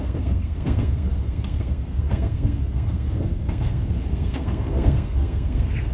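Interior of a JNR Yokosuka Line electric train carriage while running: a steady low rumble with scattered faint clicks and knocks.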